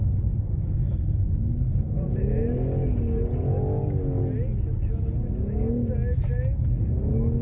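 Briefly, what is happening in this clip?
BMW M4 Competition's twin-turbo straight-six heard from inside the cabin, its revs rising and falling over and over as the throttle is worked through slides on a snow track, over a steady low rumble.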